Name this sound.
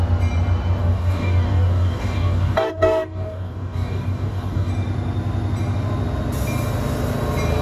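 train horn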